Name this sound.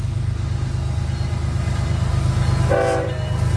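train horn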